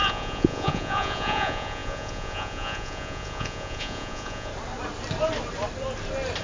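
Distant voices shouting and calling out at intervals, with a few faint thumps near the start.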